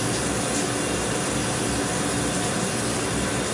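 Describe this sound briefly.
Shower running: a steady, unbroken spray of water.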